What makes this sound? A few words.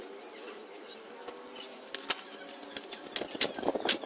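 bamboo strips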